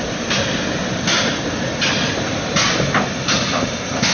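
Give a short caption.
GWR 5700-class pannier tank steam locomotive 4612 working slowly past at close range.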